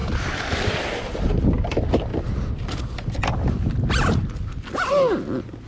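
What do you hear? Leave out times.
The zip of a padded surfboard bag being pulled open.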